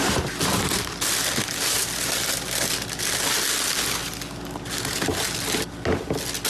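Tissue paper crinkling and rustling as sneakers are unwrapped from a cardboard shoebox, with a few sharp knocks, the loudest near the end.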